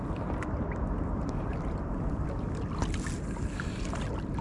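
Steady wind buffeting the microphone outdoors by the water, with a few faint ticks.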